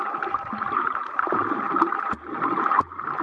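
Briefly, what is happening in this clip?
Muffled underwater water noise picked up by a submerged camera: a steady rushing drone with irregular gurgling and occasional sharp clicks.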